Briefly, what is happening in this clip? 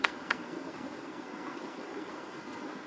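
Shallow stream running over rocks, with scattered taps and knocks of footsteps and handling on stony ground.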